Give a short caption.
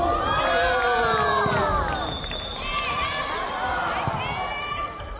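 Volleyball rally: repeated sharp smacks of the ball off players' hands and arms, including a serve and a spike.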